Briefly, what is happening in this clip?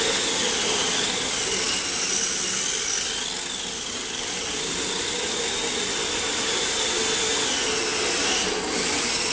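Electric motor of a radio-controlled car whining steadily over a hiss, its pitch dipping and climbing back several times as the throttle changes.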